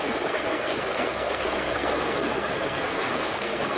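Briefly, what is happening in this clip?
A river or stream running steadily, an even rush of water.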